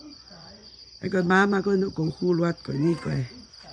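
Crickets trilling in a steady high chirr throughout. A person's voice talks over them from about a second in until near the end, and the voice is the loudest sound.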